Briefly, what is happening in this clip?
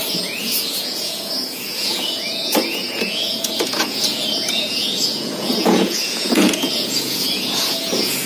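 Sharp clicks from a scooter's ignition key and switch being worked.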